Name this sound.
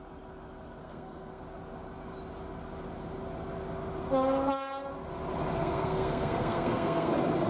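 diesel train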